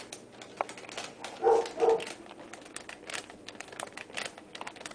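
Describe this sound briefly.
Foil potato chip bag crinkling and crackling in irregular bursts as a kitten moves with its head stuck inside it.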